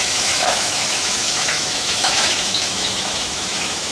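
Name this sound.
frying vegetables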